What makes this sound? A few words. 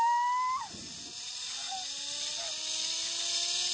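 person's voice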